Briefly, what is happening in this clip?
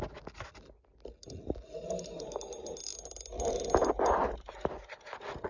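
Fishing reel being cranked while a hooked fish is played on a taut line, a mechanical whirring with handling knocks. It starts as irregular knocks.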